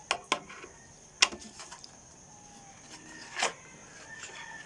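A few sharp clicks and knocks from plastic gimbal parts and packaging being handled on a table: two quick clicks near the start, another about one and a half seconds in, and a longer knock past three and a half seconds.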